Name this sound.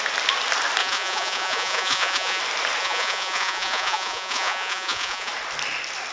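applause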